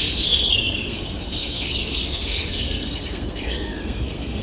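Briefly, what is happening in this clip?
Many birds chirping and singing together, a dense run of short high calls that never stops, over a faint low steady rumble.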